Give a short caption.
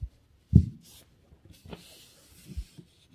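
Paper rustling and sliding as a sheet is handled and moved, in irregular stretches, with a few low bumps from handling.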